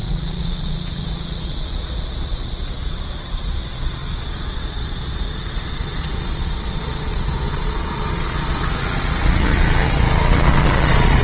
Dachang Rd., Pingzhen Dist. - train runs through
train runs through, Cicadas, Traffic sound